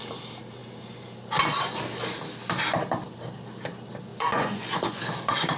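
A wooden spoon stirring thick, sticky homemade play-dough in a metal non-stick saucepan, scraping the pan and knocking against its sides in irregular sharp knocks, the loudest a little under one and a half seconds in and twice in quick succession about three-quarters of the way through.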